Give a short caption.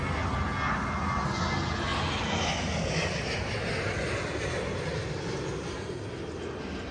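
An airplane flying over.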